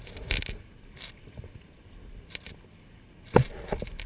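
Water slapping and splashing against the hulls of a Hobie 18 catamaran under sail: a low steady wash broken by several sharp slaps, the loudest about three and a half seconds in.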